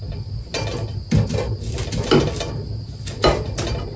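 A kitchen knife cutting through raw sweet potato, the blade knocking against a glazed plate three times about a second apart.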